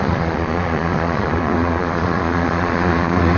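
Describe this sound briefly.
A vehicle passing on the road.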